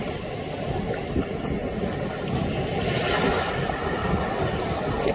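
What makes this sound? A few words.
ocean waves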